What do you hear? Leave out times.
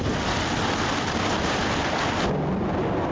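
Steady heavy rain during a thunderstorm, with thunder rumbling underneath.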